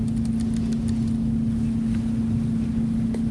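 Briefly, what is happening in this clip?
A steady low hum holding one pitch.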